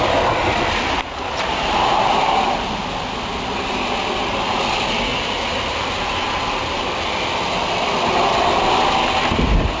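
Steady rushing outdoor noise, with a low thump near the end.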